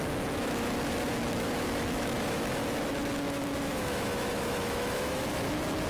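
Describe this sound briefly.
ZMR250 mini-quadcopter's electric motors and propellers whining as it flies, recorded by its onboard camera: loud and distorted. The pitch holds steady.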